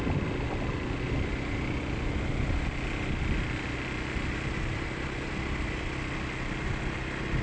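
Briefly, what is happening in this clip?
Quad bike (ATV) engine running steadily as it is ridden across sand, with a low rumble beneath its hum.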